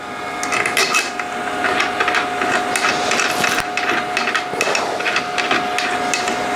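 Thumb screws being threaded in and tightened on a resin printer's vat, with the vat being handled: a quick, irregular run of small clicks and scrapes starting about half a second in, over a steady tone.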